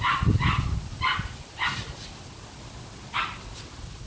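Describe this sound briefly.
Blenheim Cavalier King Charles Spaniel puppy giving short, high squeaky whimpers: a run of five in quick succession.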